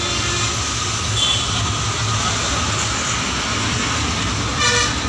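Train running on a river bridge, heard from inside a passenger carriage: a steady low rumble with rattling noise. A brief higher-pitched sound comes near the end.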